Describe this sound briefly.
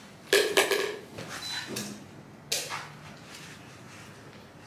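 Several separate clattering knocks of hard objects being handled and moved among stored clutter.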